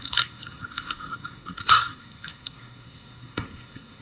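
Clear plastic waterproof action-camera housing being handled and shut around the camera: scattered small plastic clicks and rubbing, with one loud sharp snap about two seconds in as the housing's back door is clamped closed.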